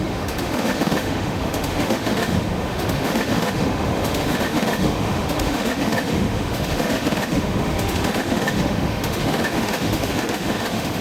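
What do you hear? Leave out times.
A freight locomotive sounds its air horn as it approaches and passes.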